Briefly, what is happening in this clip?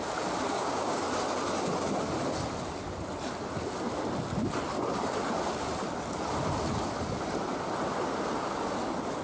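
Waves washing and splashing along the shore.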